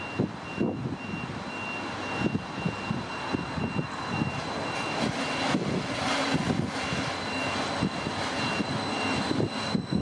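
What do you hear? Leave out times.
Train running past.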